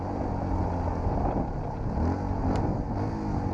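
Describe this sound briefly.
Yamaha WR-X supermoto's single-cylinder four-stroke engine heard from on the bike while riding a rough dirt track.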